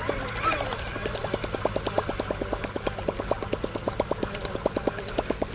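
Baitcasting reel being cranked to retrieve a lure, its gears ticking steadily at about nine ticks a second, starting about one and a half seconds in.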